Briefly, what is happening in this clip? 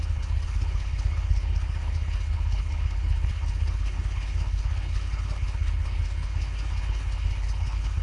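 A 1981 DeLorean DMC-12's PRV V6 running just after a cold start.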